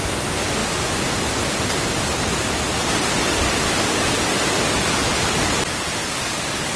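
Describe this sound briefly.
Steady rain falling, an even hiss.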